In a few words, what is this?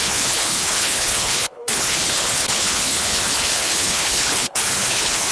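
static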